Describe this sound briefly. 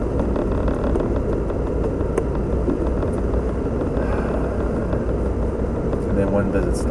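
Steady low road and engine noise inside a car, with faint, muffled voices of a conversation beneath it.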